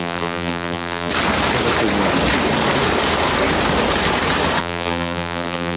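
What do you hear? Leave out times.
Steady hiss of water, with faint voices beneath it.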